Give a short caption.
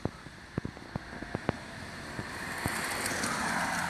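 Outdoor background noise on a phone microphone.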